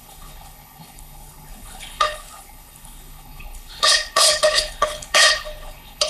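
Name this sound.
spoon and pan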